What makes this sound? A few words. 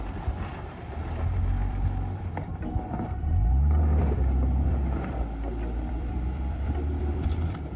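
truck engine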